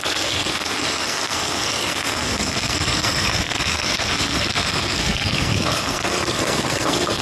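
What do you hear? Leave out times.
Bicycle tyres rolling over a gritty dirt path: a steady crackling crunch full of small clicks.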